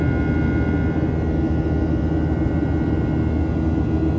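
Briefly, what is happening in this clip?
Cabin noise of a Boeing 737-900ER climbing after takeoff: its CFM56-7B turbofan engine runs with a steady low rumble and several whining fan tones.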